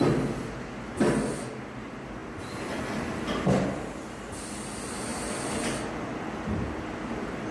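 Tyre-changing machine being worked by hand: four sharp metal knocks and clanks of tool and wheel, with two short hisses of compressed air, the second lasting about a second and a half, over a steady workshop hum.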